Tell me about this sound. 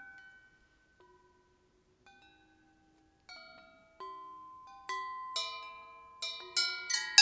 Sound effects > Objects / House appliances
Large brass windchimes
Large brass windchime with wooden striker. Recorded indoors in as neutral environment as I could get, moved randomly to simulate wind driven motion. Recorded with Tascam DR-40X